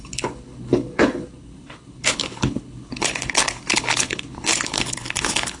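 A few small clicks, then from about two seconds in a dense crinkling and rustling of a plastic bag being handled and pulled open.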